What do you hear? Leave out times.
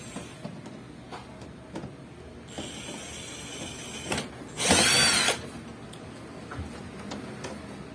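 Power drill run in several short bursts, its motor whining up to speed and winding down after each.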